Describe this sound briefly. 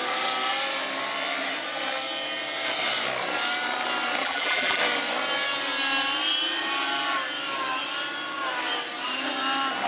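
Radio-controlled model helicopter engine and rotor whine, the pitch rising and falling continuously as it flies aerobatics.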